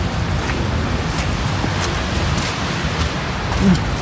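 Steady rain falling, an even hiss, with soft footsteps on wet ground.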